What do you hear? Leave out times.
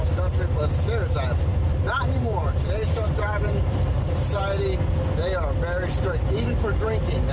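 Steady low drone of a truck's diesel engine and tyre noise heard inside the cab at highway speed.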